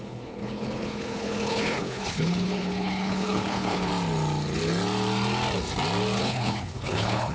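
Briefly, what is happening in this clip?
Formula Offroad buggy's engine revving hard on a steep dirt hill climb, the revs rising and falling again and again as the throttle is worked and the tyres scrabble for grip.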